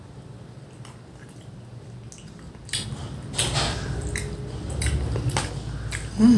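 A person chewing a mouthful of food, with small clicks and scrapes of a metal spoon on a plastic plate from about two and a half seconds in. Near the end comes a short hummed sound from the eater.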